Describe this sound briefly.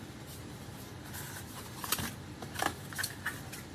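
Paperboard gift boxes being folded and creased by hand on a stainless steel table: scattered crinkles, clicks and light taps of card.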